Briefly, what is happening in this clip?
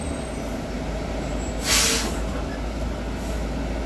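VolksBus 17.230 OD city bus's diesel engine idling steadily.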